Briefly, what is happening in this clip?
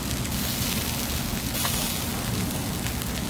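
Fried rice and pork belly sizzling on a large hot iron griddle.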